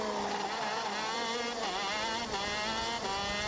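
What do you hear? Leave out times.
A 125 cc two-stroke KZ shifter kart engine at racing speed, heard close up from the onboard camera. Its pitch climbs and falls over and over as it accelerates out of corners and slows for them.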